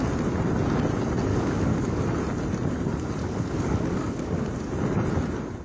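Gusty cyclone wind buffeting the microphone, over rain and choppy water: a steady, uneven noise heaviest in the low end. It fades out quickly just before the end.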